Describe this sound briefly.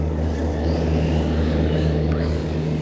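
1/16-scale HBX 16889A Pro RC truck's brushless electric motor whining as it is driven and jumped, rising and falling in pitch, over a steady low hum.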